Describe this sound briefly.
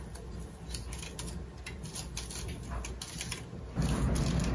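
Hand garden pruners snipping small hydrangea florets from the stem: a string of short, crisp cuts at irregular intervals.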